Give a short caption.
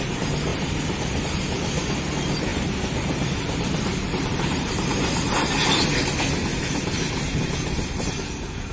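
Loaded covered cement hopper wagons of a freight train rolling past, a steady running noise of steel wheels on rails.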